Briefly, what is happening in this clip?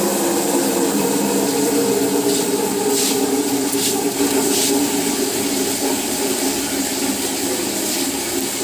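Steady rushing noise of running water.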